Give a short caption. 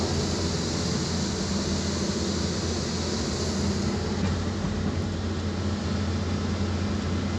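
Excavator's diesel engine running steadily, a low, even hum heard from inside the cab.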